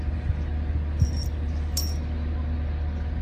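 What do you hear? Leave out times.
Steady low machinery hum with a few faint steady tones above it, like outdoor air-conditioning units or a generator running.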